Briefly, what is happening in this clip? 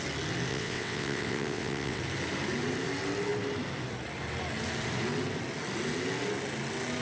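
Several demolition derby cars' engines revving up and down at once, loud and without a break, their pitches rising and falling over each other.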